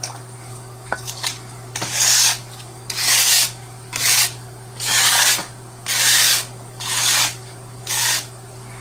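A hand rubbing at fabric in seven strokes, about one a second, each roughly half a second long.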